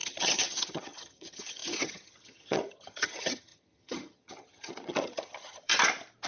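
Foil wrappers of hockey card packs crinkling in irregular rustles as the packs are handled, the loudest rustle near the end.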